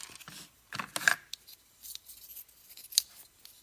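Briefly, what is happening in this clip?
Small plastic craft-kit case and its cardboard and foil packaging being handled: irregular clicks and taps of plastic parts and crinkling, tearing rustles of paper.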